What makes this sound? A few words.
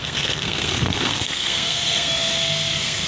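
pump sack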